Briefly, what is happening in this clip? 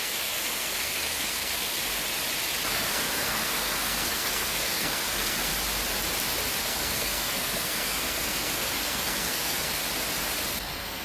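Heavy rain pouring steadily, a dense even hiss.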